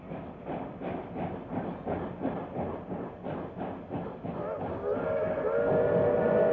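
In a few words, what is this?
steam locomotive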